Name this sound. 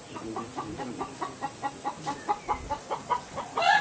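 chicken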